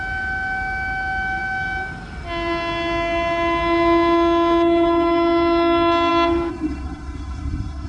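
Vande Bharat Express trainset sounding its horn on approach: a held higher note that stops about two seconds in, then after a brief gap a louder, lower multi-tone blast lasting about four seconds, over the low rumble of the train running in.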